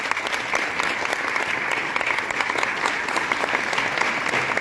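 Theatre audience applauding, with the cast on stage joining in: dense, steady clapping of many hands.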